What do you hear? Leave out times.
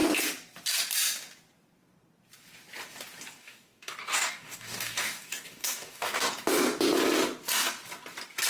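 Handling noise from dry-fire practice: a pistol and an AR-type carbine being manipulated, with magazines and nylon chest-rig gear clacking and rustling. It comes in clusters of short bursts.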